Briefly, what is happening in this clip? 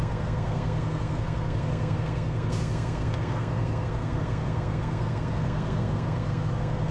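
Detroit diesel engine of a Peterbilt 379 semi truck running steadily in a low, even drone with no change in pitch, with a few faint clicks.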